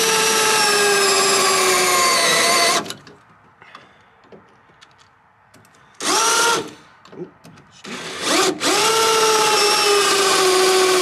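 Handheld electric power tool, drill-like, run in three bursts: two long runs with a short one between. Its high motor whine sags slowly in pitch during each run as it works into the metal of the car body.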